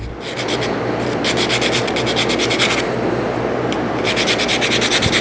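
Short oak dowel peg rubbed back and forth by hand on a sheet of sandpaper laid flat, rounding over its sharp end edges: quick scratchy sanding strokes, about ten a second, in two spells of rubbing.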